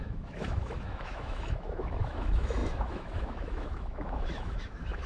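Wind buffeting the microphone with a steady low rumble, over water sloshing and splashing in shallow water around a wading angler.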